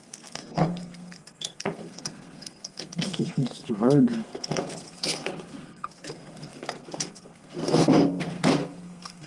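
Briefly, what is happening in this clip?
Irregular metallic clinks, knocks and scrapes of hand tools prying and cutting at a small fan motor's steel core and copper windings.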